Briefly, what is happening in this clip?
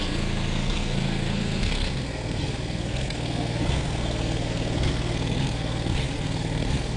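Two 18-inch Resilient Sounds Team car subwoofers holding a steady, loud, low bass drone.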